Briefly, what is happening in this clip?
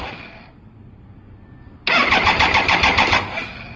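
Triumph Thunderbird motorcycle engine cranked on its electric starter in repeated short bursts with an even, rapid chugging beat and never catching.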